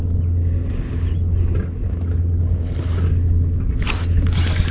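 Wind buffeting an action-camera microphone on open water: a steady low rumble, with a brief rushing hiss about four seconds in.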